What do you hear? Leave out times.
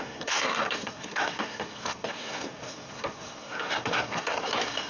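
Irregular clicks, knocks and rattles of hard parts being handled as the cooling fan assembly of a 2005 Mazda Tribute is worked loose in the engine bay.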